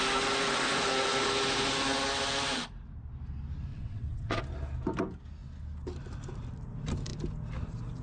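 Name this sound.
cordless ratchet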